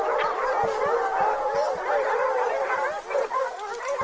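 A pack of bear hounds baying together, many howling voices overlapping without a break: the dogs bayed up on a bear that has stayed on the ground instead of climbing a tree.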